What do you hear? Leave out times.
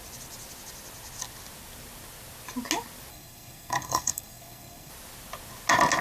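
Plastic water brush pens clicking and clattering as they are handled and set down: a few light knocks.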